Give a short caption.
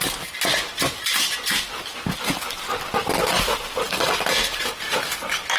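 Stones knocking, clinking and scraping as rocks at a cabin's stone footing are dug out and shifted with a hand tool.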